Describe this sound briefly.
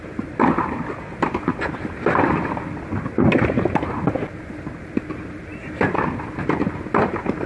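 Tennis balls struck by rackets and bouncing on an indoor hard court.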